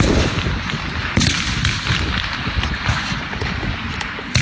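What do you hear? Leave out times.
Fullbore 7.62 mm target rifles firing single shots along a firing line.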